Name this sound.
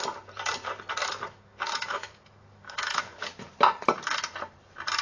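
ratchet wrench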